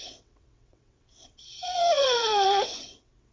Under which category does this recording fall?
Sound effects > Animals